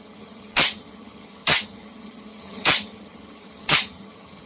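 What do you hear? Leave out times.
A homemade oil-filled high-voltage capacitor bank, charged from a flyback supply, discharging across a spark gap.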